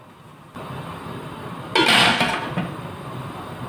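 Aluminium lid set down on an aluminium cooking pot: one brief metallic clatter about two seconds in, with a lighter second touch just after, dying away quickly.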